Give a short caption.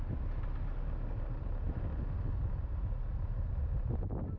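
Car driving along a road, heard from inside.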